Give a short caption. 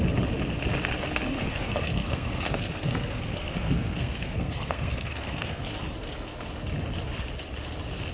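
Wind buffeting a helmet camera's microphone while riding a mountain bike on a dirt trail, with tyre noise on the dirt and small rattles and clicks from the bike.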